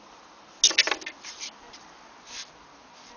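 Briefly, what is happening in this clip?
Scattered knocks, taps and clicks from hands handling a wooden wall clock case and its glazed door.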